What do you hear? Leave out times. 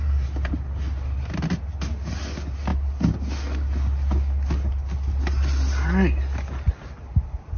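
Rustling and scraping of a fabric seat cover being pulled over a truck seat and strapped down, with scattered short clicks and a few brief muttered vocal sounds, over a low steady hum.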